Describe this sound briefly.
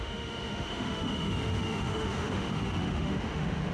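Two coupled Class 450 Desiro electric multiple units running into the platform and passing close by as they slow to stop.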